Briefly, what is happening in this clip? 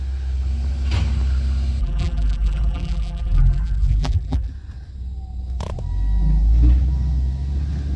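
John Deere excavator's diesel engine running, a steady low rumble.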